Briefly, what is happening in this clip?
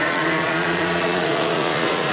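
Several small racing minibikes' engines run hard around the track together, their overlapping notes rising and falling as the riders rev out and back off through the corners.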